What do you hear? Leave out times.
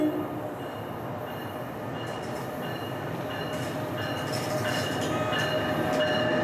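NJ Transit push-pull commuter train of Multilevel coaches passing a station platform.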